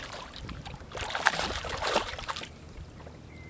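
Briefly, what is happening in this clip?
A hooked zander thrashing and splashing at the water's surface beside a boat's hull.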